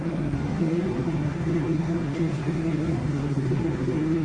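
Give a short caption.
Cabin noise inside a Boeing 787-9 taxiing.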